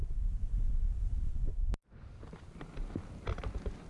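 Wind buffeting the microphone, a low rumble that cuts off abruptly about two seconds in, followed by much quieter outdoor sound with a few faint knocks.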